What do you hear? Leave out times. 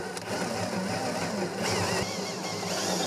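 Power drill boring a mortise hole into a walnut chair leg.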